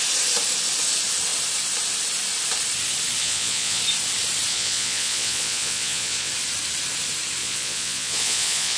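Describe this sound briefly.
Marinated chicken pieces sizzling on a hot ridged grill plate: a steady frying hiss that jumps abruptly in level several times.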